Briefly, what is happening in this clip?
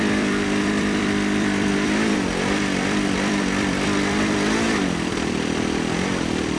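O.S. 56 model aircraft engine in a radio-control Shiden-kai warbird catching on an electric starter and running loud and close, its pitch dipping and rising as the throttle is worked.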